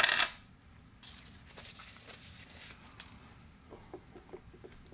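A small steel part of an air impact wrench's hammer mechanism set down on a wooden workbench with one sharp metallic clink and a brief high ring just after the start. Faint clicks and rustles of hands handling the steel parts follow.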